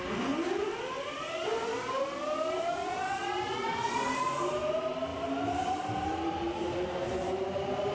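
Kintetsu 3200 series (later batch) train's Mitsubishi GTO VVVF inverter whining as the train accelerates away: several tones climb together in pitch, and the pattern of tones changes about a second in.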